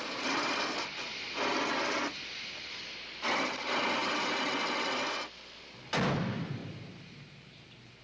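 Steam hissing in bursts from an overheated car engine under a raised hood. About five and a half seconds in, the hood is slammed shut with one heavy thump.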